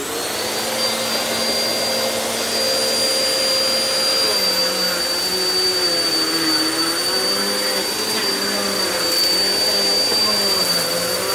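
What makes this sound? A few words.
vacuum cleaner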